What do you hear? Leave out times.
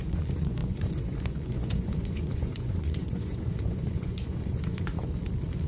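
Wood fire crackling, with irregular sharp pops and snaps over a steady low rumble of burning logs.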